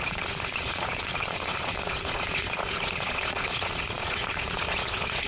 La Rochelle, France - Its raining
A constant rain is falling on La Rochelle this morning. Water is flowing out inside a gutter.